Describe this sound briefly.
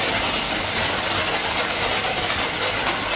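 Steady hiss of gas torch flames heating glass for crystal headlight lenses in their moulds.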